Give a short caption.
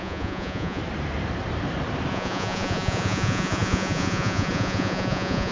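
City street traffic: road vehicles passing in several rising and falling swells over a steady low rumble, with a V3A-93 articulated tram running slowly through a right-hand curve.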